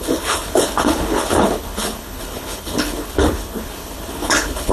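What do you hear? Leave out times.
Felt press blankets and paper being handled over an etching press bed.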